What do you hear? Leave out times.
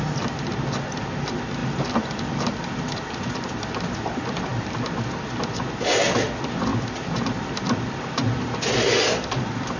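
A DeMarini CF composite bat turning under pressure between the rollers of a bat-rolling machine, being broken in. It gives a steady run of faint crackling ticks over a low hum.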